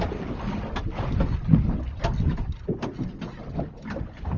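Wind buffeting the microphone and small waves slapping against the hull of a drifting boat, with scattered sharp knocks and clicks.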